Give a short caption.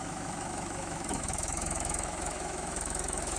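Mahindra 575 DI tractor's four-cylinder diesel engine running while pulling a heavily loaded trolley stuck in sand.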